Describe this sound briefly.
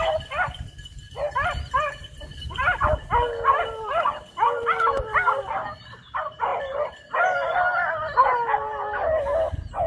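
A pack of beagles baying continuously on a rabbit's trail: many overlapping short barks from several dogs, broken by drawn-out howling bawls that fall in pitch.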